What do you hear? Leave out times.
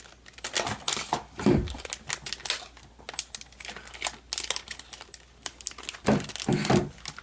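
Foil blind-bag packet crinkling in a child's hands and being torn open, in irregular crackles.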